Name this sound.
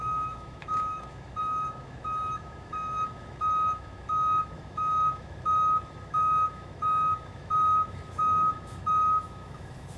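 reversing alarm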